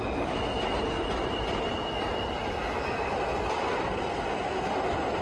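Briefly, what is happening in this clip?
An R160 New York City Subway train running on the tracks.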